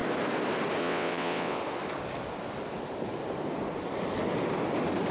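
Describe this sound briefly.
Ocean surf breaking and washing up the sand, steady and loud, mixed with wind noise on the microphone.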